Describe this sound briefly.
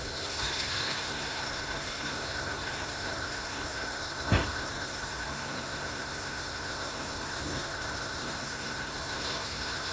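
Battered chicken strips deep-frying in hot oil in a wok, with a steady sizzling hiss.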